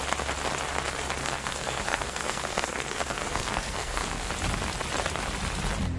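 Steady rain falling on the leaves of a pomegranate tree, a dense hiss of many small drop hits, cutting off suddenly near the end.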